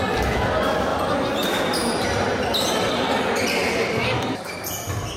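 Badminton rackets hitting the shuttlecock in a doubles rally, sharp hits about a second apart, echoing in a large indoor hall over a murmur of voices.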